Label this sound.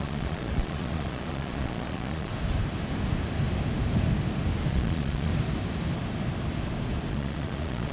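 ocean surf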